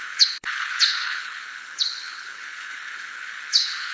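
Calls of a 대륙쇠큰수염박쥐 (a whiskered myotis bat): five short chirps, each sweeping quickly downward in pitch, at uneven intervals over a steady hiss. A single sharp click comes about half a second in.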